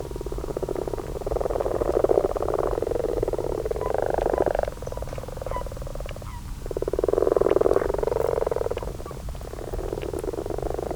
Malton, UK - frogs and toads ...
common frogs and common toads in a garden pond ... xlr sass on tripod to zoom h5 ... time edited unattended extended recording ... bird calls ... pheasant at end of track ... the pond is now half full of frog spawn ...
England, United Kingdom, 21 March 2022